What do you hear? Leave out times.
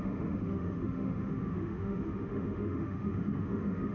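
Caterpillar bulldozer's diesel engine running steadily under load while the blade pushes dirt, heard from inside the cab, with a faint steady whine over the low engine sound.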